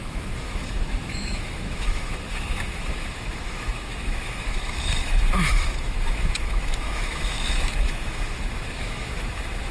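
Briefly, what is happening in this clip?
Boat's Mercury outboard motor running at a low idle, a steady low rumble, with water washing along the hull.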